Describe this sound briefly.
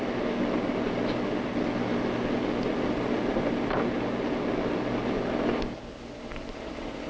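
Disk drive and machinery of an IBM 1440 data processing system running with a steady hum while a removable disk pack is swapped.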